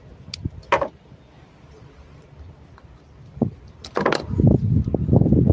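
A sharp click about a second in, then from about four seconds a dense run of knocking and rattling as the snow blower's electric motor is handled and pulled free of its plastic housing.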